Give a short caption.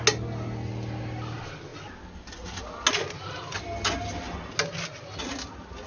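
Metal spatula clinking and scraping against a steel tawa as an onion paratha is turned and pressed while it cooks.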